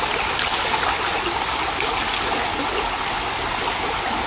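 Shallow creek water running steadily over a riffle, with a few short splashes near the start from a hooked trout at the surface.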